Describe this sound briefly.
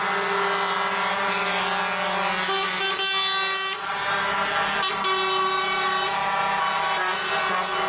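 Semi-truck tractor units in a convoy driving past and sounding their air horns again and again, chords of steady tones starting and stopping over their engine noise.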